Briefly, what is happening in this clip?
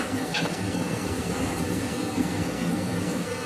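Steady low hum and hiss.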